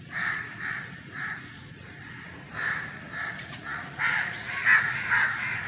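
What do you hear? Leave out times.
Birds calling over and over in short, quick runs, with a steady low background rumble underneath.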